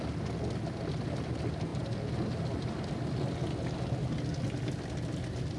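Heavy rain falling in a steady downpour.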